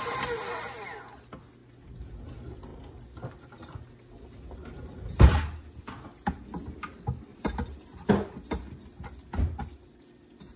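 Electric stand mixer running a flat beater through dry ingredients in a stainless steel bowl, shutting off about a second in. Then come scattered knocks and scrapes, a spatula working against the steel bowl.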